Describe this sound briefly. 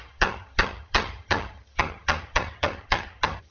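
Hand tools working wood across several short scenes.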